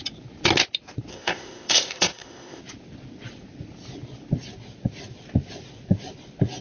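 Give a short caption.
Abrasive stone on a Hapstone R2 guided-rod sharpener stroking along the edge of a clamped chef knife.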